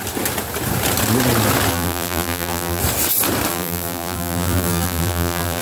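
A flock of feral pigeons cooing at low pitch, with the rustle and flutter of many wings as birds land and take off around scattered feed.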